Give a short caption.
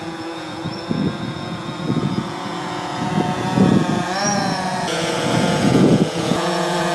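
DJI Phantom quadcopter's propellers buzzing steadily as it flies low.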